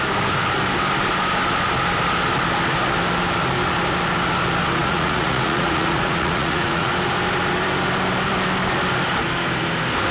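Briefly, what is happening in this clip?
A dirt-track race car's engine heard from inside its cockpit, loud and continuous, its pitch rising and falling in slow swings as the throttle comes off and back on through the turns.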